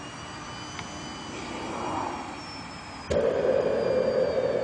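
Model jet turbine being started: a high whine as the turbine spins up, then about three seconds in it lights with a click and a sudden loud, steady rushing noise.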